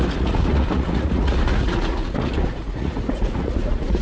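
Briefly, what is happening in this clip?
Mountain bike descending a rough, rooty trail: a continuous rattle and clatter of tyres, chain and frame over roots, with many sharp knocks over a steady rumble.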